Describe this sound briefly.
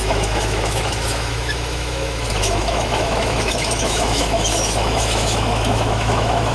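Diesel engine of heavy earthmoving machinery running steadily, its low note shifting a little as the load changes.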